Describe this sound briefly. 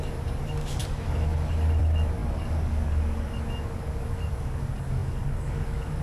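Steel welding cart on knobby pneumatic tires rolling across a concrete floor: a steady low rumble.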